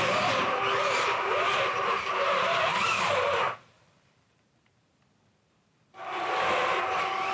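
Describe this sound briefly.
SG1203 RC tank's electric drive motors whining as it drives, the pitch rising and falling with the throttle.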